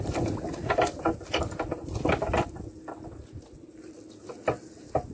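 Wet cast net being hauled and handled in a wooden canoe: scattered light taps and clicks of the net and its weights against the boat, thick at first and thinning out about halfway.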